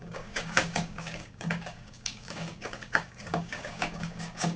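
Panini Mosaic basketball blaster box of cardboard being torn open by hand: a string of sharp, irregular clicks and tearing as the perforated flap is popped and pulled back.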